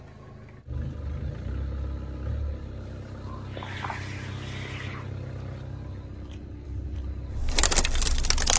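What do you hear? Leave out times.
A car tyre creeping over objects on asphalt: first a steady low rumble from the slowly moving car.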